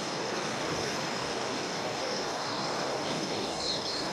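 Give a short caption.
Tropical dawn ambience.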